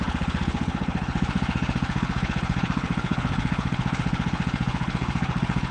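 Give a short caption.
Woodland Mills HM130Max sawmill's gas engine running steadily.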